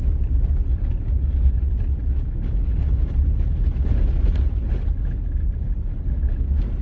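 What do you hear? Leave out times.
A vehicle driving on a gravel road: a steady, loud low rumble of tyres on gravel and the running engine, with faint scattered ticks from stones under the tyres.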